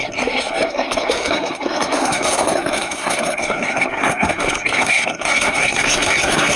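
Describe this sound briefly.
A child's pedal go-kart rolling over dry grass and straw, its wheels and frame rattling and crunching; the sound builds steadily louder as the kart comes closer.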